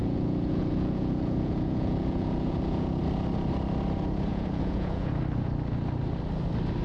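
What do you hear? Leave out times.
Motorcycle engine running at road speed.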